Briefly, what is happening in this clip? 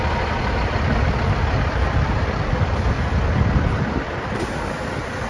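Caterpillar C-15 inline-six diesel in a Freightliner tractor idling with a steady low rumble.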